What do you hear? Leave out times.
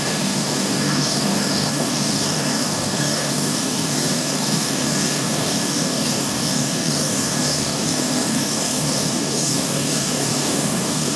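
The heavy diesel engine of a XIAJIN XJ968-28 forklift loader, a quarry block handler, running loudly and steadily without a break.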